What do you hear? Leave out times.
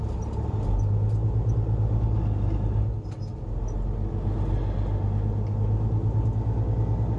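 Diesel semi-truck engine running steadily as the truck rolls slowly along, heard from inside the cab.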